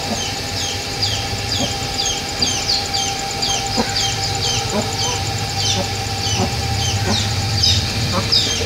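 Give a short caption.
Buff heavy-breed hens clucking.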